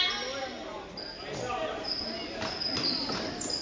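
Basketball game on a hardwood gym floor: the ball bouncing and sneakers squeaking in short, high chirps as players move, in a reverberant gym.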